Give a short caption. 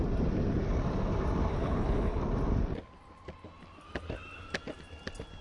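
Loud wind rush on the microphone and tyre rumble on asphalt while riding fast on a dog-pulled scooter.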